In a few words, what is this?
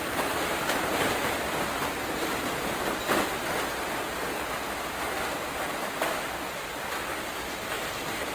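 noise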